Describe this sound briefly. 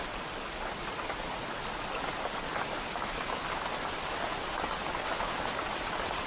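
Light rain falling steadily in a forest: a dense, even patter of many small drops.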